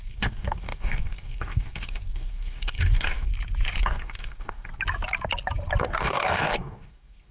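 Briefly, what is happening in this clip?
Water sloshing and gurgling as heard by an underwater camera, with a steady low rumble and scattered clicks and knocks.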